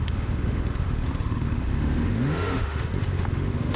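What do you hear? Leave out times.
Off-road dirt bike engine ridden at low speed over rough ground.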